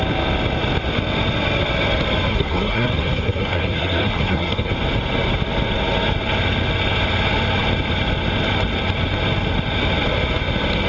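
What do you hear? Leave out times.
Yamaha XT1200Z Super Ténéré's parallel-twin engine running at road speed, heard from an onboard camera, under a steady rush of wind and road noise.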